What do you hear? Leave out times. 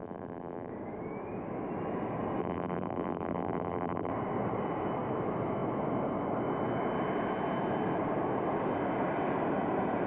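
Twin GE CF34-8E turbofans of an Embraer E170 spooling up to takeoff thrust.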